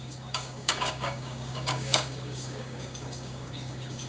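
Light metallic clicks and clinks as a DLP chip mounting bracket and small screws are handled and set against the TV's sheet-metal chassis, several in quick succession in the first half, over a steady low hum.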